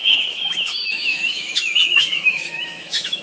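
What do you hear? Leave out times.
Birds chirping and twittering, many short high calls overlapping with no pause.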